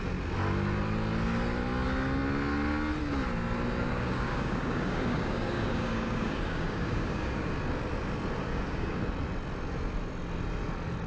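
Yamaha YZF-R125's single-cylinder four-stroke engine, heard from on the bike, accelerating with its pitch rising for about three seconds, then dropping at a gear change about three and a half seconds in, and running on steadily under loud wind rush.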